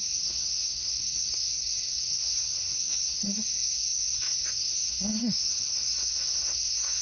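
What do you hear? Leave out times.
A steady, high-pitched chorus of insects fills the air. Over it come a handful of brief, low voice-like sounds and a few faint chirps.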